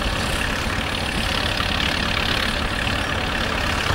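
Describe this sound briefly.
Vintage tractor engines running under load while ploughing.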